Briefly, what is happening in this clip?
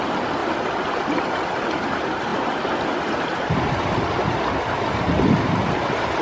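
Steady rushing of running water.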